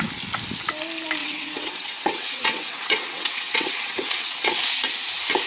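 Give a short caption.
Shallots and ginger-garlic paste frying in coconut oil in a metal pan over a wood fire, sizzling steadily.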